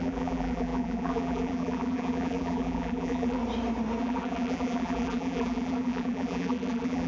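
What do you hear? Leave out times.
Running sound heard inside an Osaka Metro 70 series linear-motor subway car fitted with Hitachi GTO inverter control: a steady, held humming tone over the low rumble of the moving car.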